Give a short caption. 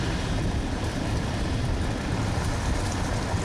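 Steady road and engine noise of a moving vehicle, heard from inside the cabin, with a deep rumble.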